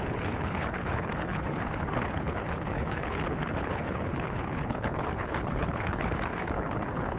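Wind buffeting the microphone: a loud, steady rumbling rush with no single bang standing out.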